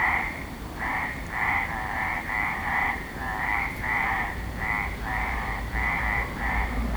El Risco, Agaete, Las Palmas, Spain - frogs at night
evening frogs before the storm
27 February 2018, ~19:00